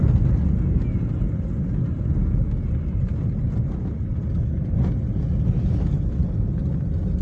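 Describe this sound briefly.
Car driving on a dirt road, heard from inside the cabin.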